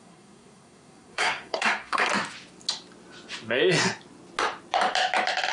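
Small plastic balls bouncing on a wooden tabletop and knocking into plastic cups: a run of sharp, short clicks in two spells, the second quicker.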